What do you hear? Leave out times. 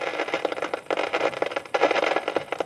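Thunderstorm noise.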